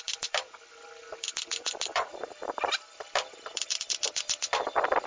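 Rubber mallet tapping an oil seal into a Yamaha 125ZR's aluminium crankcase half, in quick runs of taps about ten a second with short pauses between runs. It is driving the seal the last bit home after the press left it not quite fully seated.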